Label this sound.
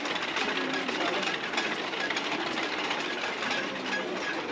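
bell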